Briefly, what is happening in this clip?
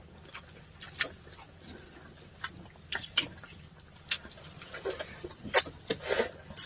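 Close-up mouth sounds of eating salmon-head sinigang: irregular wet smacks and sharp clicks of chewing.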